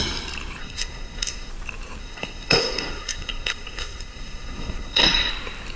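Close-up chewing and mouth sounds of a person eating mashed potatoes and a meat cutlet, with scattered sharp clicks, the loudest three a moment in, near the middle and about five seconds in.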